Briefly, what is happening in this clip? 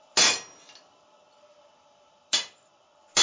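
Hand hammer striking red-hot steel on an anvil, with a short metallic ring after each blow.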